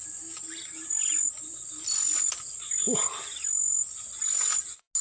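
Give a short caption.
Insects trilling in high-pitched bursts that start and stop.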